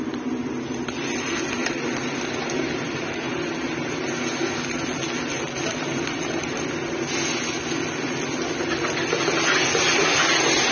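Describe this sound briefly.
Chopped onions and curry leaves sizzling in oil in a stainless steel pot while a metal spatula stirs them, scraping against the pot.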